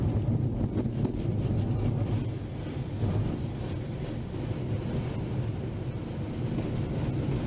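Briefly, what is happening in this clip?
Glider cockpit noise during an aerotow takeoff run: the wheel rumbles over a dirt runway amid rushing air, with a tow plane's engine running ahead.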